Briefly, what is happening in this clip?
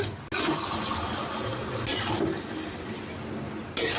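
Metal spatula scraping and knocking against an aluminium wok while glass noodles with cabbage and carrots are stir-fried and tossed, in irregular clanks and scrapes.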